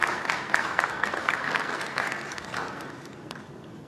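Audience applauding, a dense patter of many hands clapping that dies away about three seconds in.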